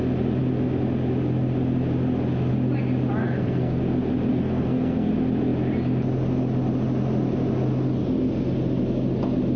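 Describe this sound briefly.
Vertical wind tunnel's fans and rushing airflow, a loud steady roar with a low droning hum.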